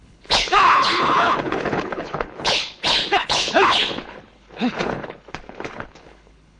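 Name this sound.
laughter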